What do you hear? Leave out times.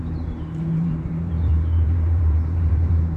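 Distant Antonov An-26 twin-turboprop airliner flying high overhead: a low, wavering propeller drone that swells and fades, with faint bird chirps.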